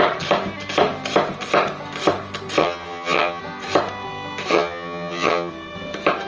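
Kitchen knife mincing garlic on a wooden cutting board: sharp chops, quick at first and slowing down, the last one near the end.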